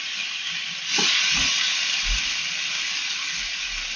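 Steak searing on hot GrillGrates over a charcoal grill: a steady sizzle, with a short click about a second in as the rotated steak is set back down, after which the sizzle grows a little louder.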